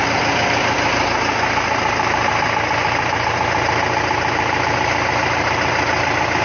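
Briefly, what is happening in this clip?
Mahindra 4025 tractor's diesel engine idling steadily.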